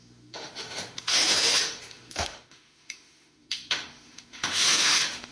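Power drill with a nut-driver bit spinning out the screws of an electric range's sheet-metal back panel, in two bursts of about a second each with a high motor whine. A sharp knock comes between them, with small clicks of metal.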